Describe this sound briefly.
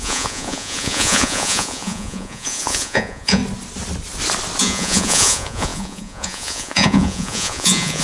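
Irregular metal clanks, knocks and clinks of hand tools at a car wheel, a wheel brace working on the wheel nuts, some strikes with a short metallic ring.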